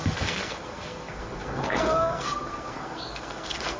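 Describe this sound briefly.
Cleaver chopping raw beef on a wooden cutting board, a few sharp knocks.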